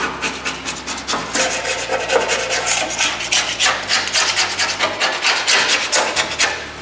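A rag rubbed hard over a paint-stripped steel body pillar of a Ford XC Falcon panel van, wiping off paint softened by chemical stripper: quick, rough, repeated rubbing strokes that stop near the end.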